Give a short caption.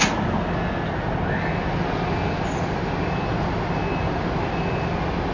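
Steady background rumble of traffic.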